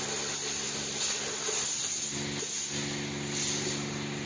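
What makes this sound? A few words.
machine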